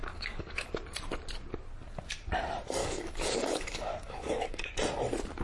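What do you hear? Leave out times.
Close-miked eating: chewing and biting with wet mouth sounds and many sharp clicks and smacks.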